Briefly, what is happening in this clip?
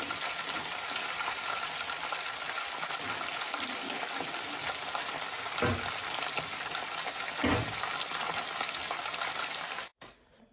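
Chicken pieces deep-frying in hot oil in a stainless steel pot: a steady sizzle.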